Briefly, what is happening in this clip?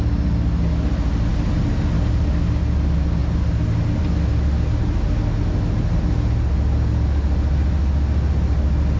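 A fishing boat's engine running steadily underway, a loud low drone, with the rush of the churning wake behind the stern.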